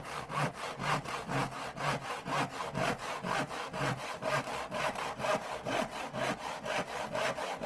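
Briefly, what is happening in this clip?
Hand saw cutting wood in steady, rhythmic back-and-forth strokes, each stroke a rasping scrape of the teeth through the grain.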